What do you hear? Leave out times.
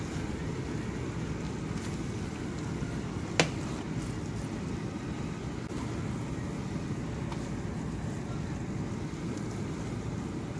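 Cooked daal being served from a frying pan into a ceramic dish: a few light clicks of pan or utensil against the dish.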